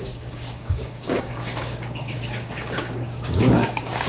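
Broth dripping and splashing faintly back into a pot as a whole boiled duck is lifted out with metal tongs, with a few light clicks of the tongs.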